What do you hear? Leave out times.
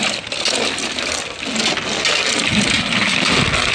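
Child's bicycle with plastic training wheels rolling over concrete tiles, rattling with many irregular clicks and knocks.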